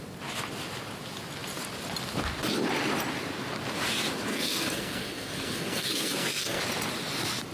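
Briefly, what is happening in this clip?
Footsteps and handling noise on the forest floor.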